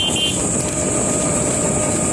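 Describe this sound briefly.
Steady running noise of a vehicle moving at speed beside a buffalo cart: engine, tyre and road rumble with wind on the microphone, at an even level and without a break.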